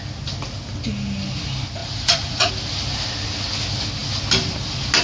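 Metal slotted ladle clinking against the steel pot and bowl four times, sharp short knocks with a brief ring, as blanched pig trotters are lifted out of the boiling water, over a steady low background noise.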